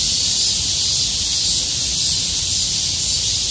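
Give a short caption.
Chorus of many cicadas singing together: a dense, steady high-pitched buzz with a fine pulsing texture.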